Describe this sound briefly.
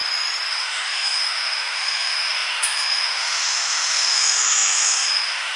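Pre-dawn tropical insect chorus, with crickets trilling on one continuous high note over a dense hiss of calls.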